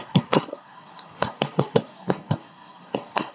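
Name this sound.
plastic pot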